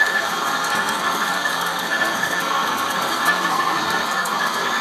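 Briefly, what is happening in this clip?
Metal lathe turning a large steel disc, the tool cutting steadily: a continuous mechanical whirr with a steady high whine running through it.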